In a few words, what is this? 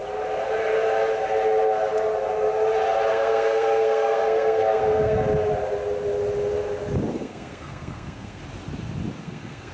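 steam train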